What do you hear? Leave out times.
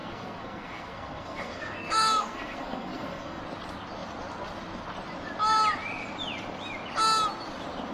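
Flamingos calling.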